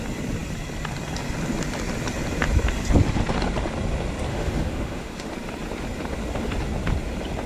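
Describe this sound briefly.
Mountain bike ridden over rough single track: a steady rumble of the tyres on the dirt.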